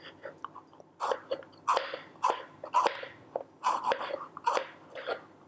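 Kitchen knife slicing a green bell pepper into thin strips on a plastic cutting board: a crisp crunch and tap on the board with each cut, about two cuts a second, starting about a second in.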